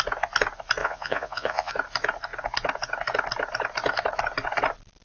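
Computer keyboard clacking in a rapid run of key presses, the Ctrl+V paste shortcut hit over and over. The clacking stops abruptly about four and a half seconds in.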